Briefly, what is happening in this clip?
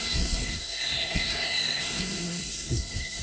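Angle grinder with a hoof-trimming disc running at a cow's claws. It gives a thin steady whine that breaks off now and then, with scattered low knocks as the disc works the hoof horn.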